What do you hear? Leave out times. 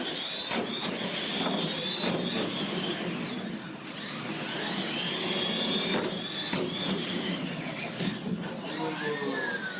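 Two electric R/C monster trucks racing on concrete: a high motor-and-gear whine that rises and falls as they speed up and slow, over tyre rumble, with repeated knocks and thuds of the trucks hitting and landing off ramps.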